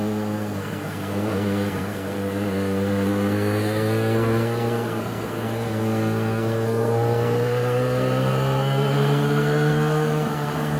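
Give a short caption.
Yamaha XJ6's 600 cc inline-four engine pulling under way, its pitch climbing slowly as the bike gains speed.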